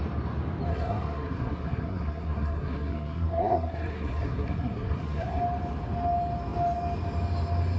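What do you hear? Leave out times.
A Siemens S700 light-rail trolley train arriving and passing close by, with a steady rumble of steel wheels on rail. A thin, high wheel squeal comes and goes as it approaches.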